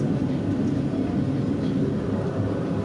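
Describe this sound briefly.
Commercial wok burner and kitchen exhaust hood running with a steady, loud low rush. A few metallic clinks of ladle and strainer against the wok come through.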